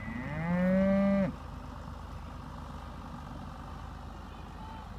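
A single moo from a bull, about a second and a half long. It rises in pitch at the start, then holds steady before cutting off.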